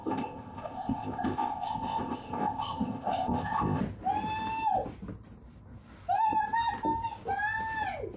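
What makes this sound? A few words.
child voice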